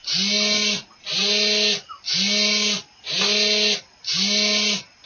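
Hobby servo motor controlled by an Arduino Uno, swinging back and forth between 0 and 180 degrees. Its geared motor whirs in bursts of most of a second, about once a second, with a short pause at each end of the swing.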